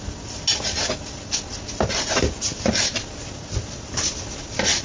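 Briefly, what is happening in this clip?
Kitchen knife cutting cooked cow tripe and cow leg on a cutting board.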